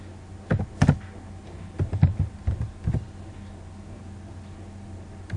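Computer keyboard keystrokes: irregular clusters of short clicks during the first three seconds, a pause of about two seconds, then more clicks near the end. A faint steady low hum sits underneath.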